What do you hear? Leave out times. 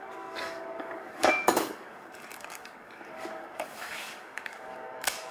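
Kitchen shears snipping through the hard shell of a giant isopod.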